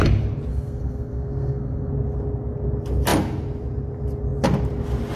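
A door swung against a floor dome door stop: two quick knocks near the start, then a few louder swishes and knocks, over a steady faint hum.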